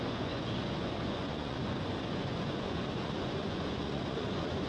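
Steady rushing noise, even and unbroken.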